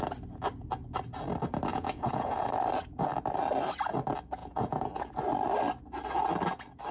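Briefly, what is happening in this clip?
Hands rubbing and squeezing latex balloons.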